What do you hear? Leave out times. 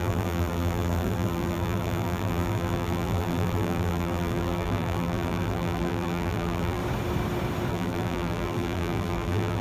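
Loud, steady din of a ferry's engine room with its large marine diesel engines running, a dense unbroken noise with several steady whining tones through it.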